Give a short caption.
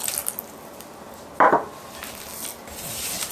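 Silicone spatula stirring flour and water into a sticky dough in a glass bowl, with soft intermittent scraping. A single sharp knock against the bowl.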